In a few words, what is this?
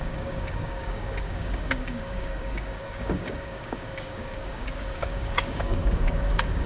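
turn signal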